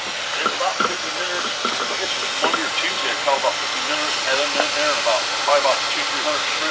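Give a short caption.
A steady hiss runs under indistinct voices talking.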